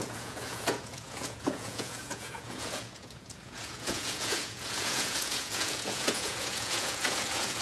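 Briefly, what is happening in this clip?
A cardboard shipping box being opened and unpacked: packing tape tearing, flaps and packing rustling, with scattered sharp clicks and knocks as items are handled and lifted out.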